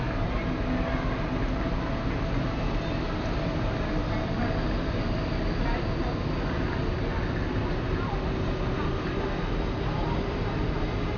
dortmund, hbf, gleis 8
betrieb und ansage auf gleis 8, am frühen abend
soundmap nrw: topographic field recordings & social ambiences